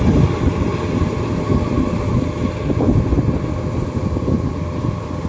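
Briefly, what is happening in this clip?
Kubota DC-93 rice combine harvester running steadily as it cuts rice.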